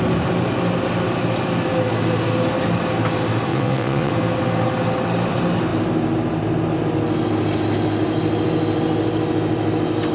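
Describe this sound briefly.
Caterpillar hydraulic excavator working.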